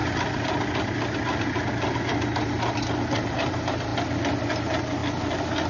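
Tractor-drawn potato digger at work: the tractor's engine running steadily under the irregular clatter of the digger's rod elevator chain as soil, vines and potatoes tumble over it.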